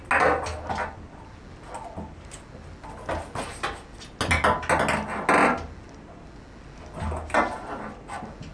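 A ping pong ball clicking and rattling as it bounces and skitters across a bathtub floor, batted by a cat's paws. It comes in several bursts of quick clicks, the loudest about a third of a second in, others between about three and a half and six seconds, and again near the end.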